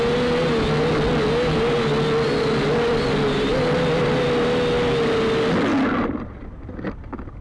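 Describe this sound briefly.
Small remote-controlled aircraft's motor and propeller whining loudly, pitch wavering, with wind rush on the onboard microphone.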